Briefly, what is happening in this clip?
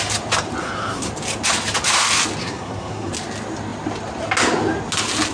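Scattered scuffs, knocks and a brief rustle as pieces of plantain stem and banana are handled, with a bird calling faintly in the background.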